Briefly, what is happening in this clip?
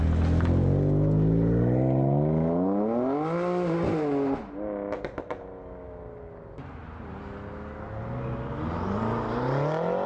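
BMW M car's engine and exhaust under hard acceleration.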